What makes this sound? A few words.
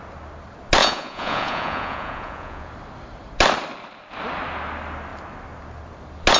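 pistol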